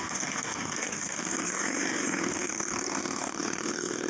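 Cruiser motorcycle engine running at low speed as a bike rolls slowly past through a parking lot. The steady, pulsing engine sound gets louder about a second in and stays loud.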